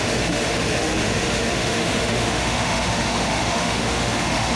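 Steady kitchen background hum and hiss, with a couple of faint taps near the start.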